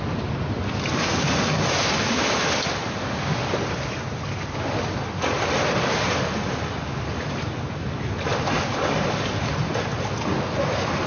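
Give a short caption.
Polar bears splashing and wrestling in a pool: continuous sloshing and churning water with repeated louder surges of splashing.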